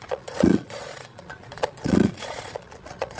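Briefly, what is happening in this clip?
Aryantra 58cc two-stroke chainsaw being pull-started.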